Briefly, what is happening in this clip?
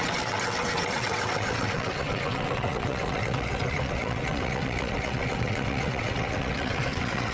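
Electric meat grinder motor running steadily with a low hum while its auger grinds frozen ice cream bars and forces them through the grinding plate.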